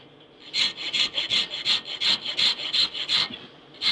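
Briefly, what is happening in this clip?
Hand file rasping along a knife blade clamped in a vise.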